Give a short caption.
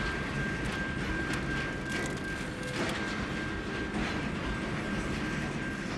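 Double-stack container freight wagons rolling past at close range: a steady rumble of wheels on rail with irregular clicks and clacks, over which a thin, steady high-pitched whine holds.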